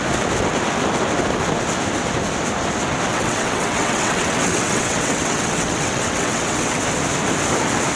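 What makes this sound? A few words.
wind noise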